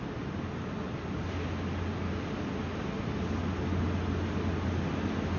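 A train approaching along the platform track, its steady low rumble growing gradually louder.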